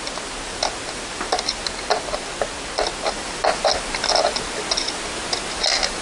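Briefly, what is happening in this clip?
Screwdriver tapping and clicking against the metal of an outboard motor while fishing for a dropped small screw.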